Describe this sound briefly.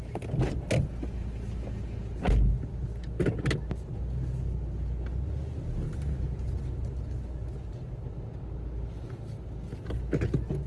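Steady low hum of an idling car heard from inside, broken by a few sharp knocks.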